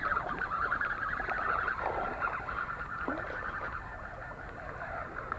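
Spinning reel being cranked to wind in a hooked catfish, a steady whirring with a fine rapid ticking from the reel gears that eases off about halfway through.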